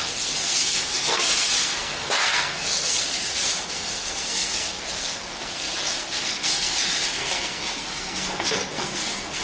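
A metal plate scooping cooked rice out of a large metal cooking pot, rubbing and scraping against the rice and the pot, with two sharp metal knocks about a second and a half and two seconds in and a lighter one near the end.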